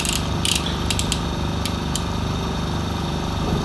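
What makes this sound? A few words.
micropipette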